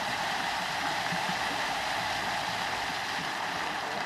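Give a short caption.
Fountain water jets splashing steadily into the basin.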